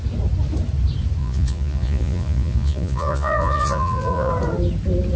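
A distant rooster crowing once, a call of about two seconds starting a little past halfway, faint over a low steady rumble.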